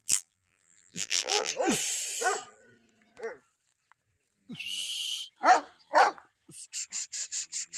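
Dogs barking and yelping in short bursts, loudest about two-thirds of the way through, with a quick run of yips near the end. Two short hissing rushes are heard between the cries.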